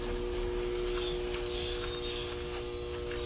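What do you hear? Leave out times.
A steady low hum of two even tones.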